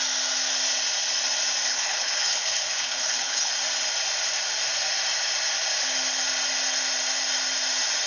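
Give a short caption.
CNC router spindle running steadily with a high whine while its engraving bit carves lettering into a wood panel. A lower hum starts and stops repeatedly underneath.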